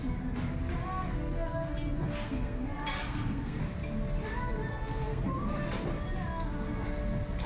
Taipei city, Taiwan - In the restaurant
Shilin District, Taipei City, Taiwan, November 2012